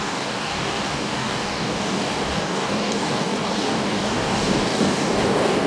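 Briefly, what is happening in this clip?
River water running over stones in a shallow, rocky riffle.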